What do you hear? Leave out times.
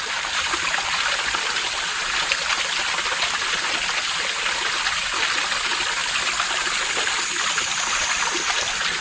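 A shallow brook babbling steadily as it spills over a low rock ledge and runs between stones. It is a continuous rush of water, mostly in the higher pitches.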